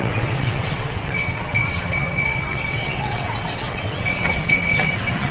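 Small brass bell on a cow's collar ringing twice, each ring a clear tone held for about a second, as the cow moves its head while feeding on straw.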